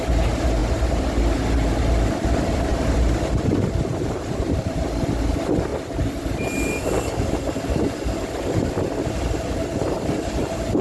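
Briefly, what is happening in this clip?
Catamaran ferry's engines and waterjets running as it manoeuvres stern-first onto the berth, a steady deep rumble with a held mid-pitched hum over churning water.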